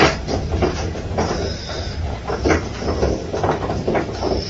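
A screwdriver working a machine screw into the metal mounting plate on the back of a TV, with one sharp click just after the start and then faint, irregular ticks and scraping as the screw turns without seating fully.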